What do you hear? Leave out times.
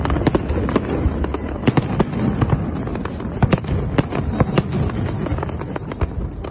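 Fireworks going off: many sharp, irregular bangs and crackles, several close together, over a continuous low rumble.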